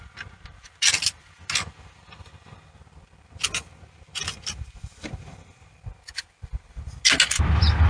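A sharpened putty knife scraping a stuck old gasket off an engine's thermostat housing in short, sharp, scattered strokes. Near the end come a few louder strokes, then a steady low rumble with hiss over it.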